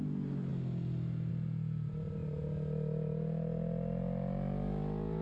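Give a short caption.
Honda CBR250RR parallel-twin engine running through an Akrapovič header and Arrow muffler while being ridden. The revs fall as it slows.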